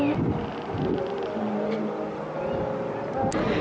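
City street ambience: a steady hum of traffic with faint voices mixed in.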